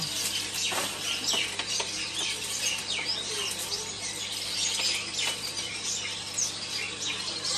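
Many small caged birds chirping and twittering constantly, with quick short calls overlapping one another, over a steady low hum.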